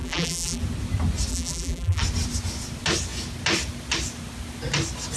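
Chalk writing on a chalkboard: about seven sharp, irregular taps as the chalk strikes the board, with short scratchy strokes between them.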